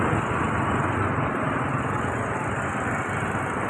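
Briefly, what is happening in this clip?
Street traffic, mostly motorbike engines running close by, easing off slightly over the stretch.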